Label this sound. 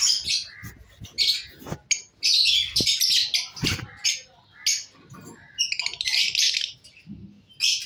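lovebird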